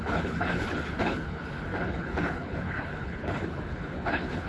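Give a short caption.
Kintetsu Urban Liner limited express heard from inside the driver's cab, running along the line.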